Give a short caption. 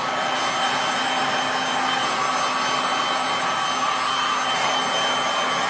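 Electric heat gun running steadily, a continuous fan whir with a steady motor whine, as hot air is played over wet epoxy resin to blend the colours.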